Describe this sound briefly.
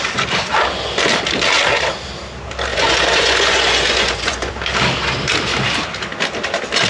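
Aluminium foil crinkling and tearing in irregular bursts as the puffed foil dome of a stovetop popcorn pan is torn open by hand.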